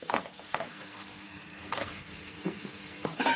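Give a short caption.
Ghee sizzling steadily under a whole-wheat paratha frying on a hot nonstick pan.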